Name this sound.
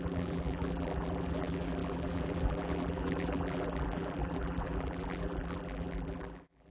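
ocean waves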